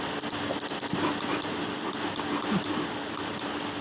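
Computer keyboard keys clicking in quick irregular runs, dense in the first second and a half and sparser after, over a faint steady hum.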